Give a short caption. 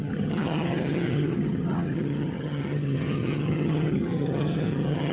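Dirt-bike engines racing past on a dirt track, revving hard with their pitch rising and falling as the riders accelerate and shift.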